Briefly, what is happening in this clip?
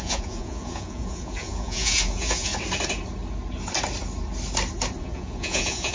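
Paper and clear plastic packaging being handled and opened by hand.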